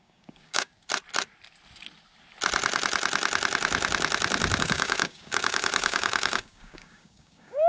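Camera shutter firing: a few single clicks, then a long rapid burst of continuous shooting lasting nearly three seconds, a brief pause, and a second shorter burst.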